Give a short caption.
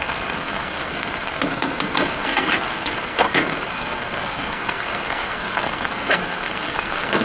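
Steady rain falling, with scattered clicks and clattering knocks of cooking utensils, in a few clusters.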